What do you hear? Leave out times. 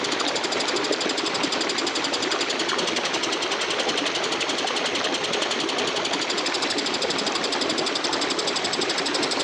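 Walang kecek katydid (bush cricket) singing.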